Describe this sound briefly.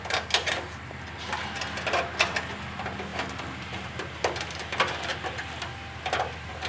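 Irregular clicks and crinkling from hands pressing and working an aluminum wire-mesh patch into a rust hole in a pickup truck's steel body panel.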